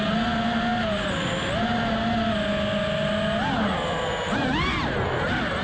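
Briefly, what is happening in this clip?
FPV freestyle quadcopter's brushless motors and propellers, a steady pitched whine that rises and falls with the throttle.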